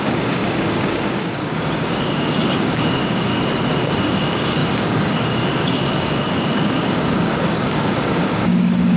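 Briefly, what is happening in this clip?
Evening insect chorus: crickets chirping in a steady, high, pulsing rhythm over a continuous high buzz of other insects.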